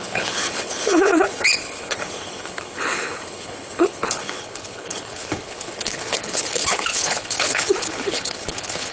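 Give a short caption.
Miniature dachshund tugging at a plush toy.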